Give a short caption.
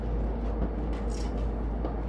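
Cut potato sticks being handled and rubbed on a foam plate: soft scattered clicks and rustling over a steady room hum.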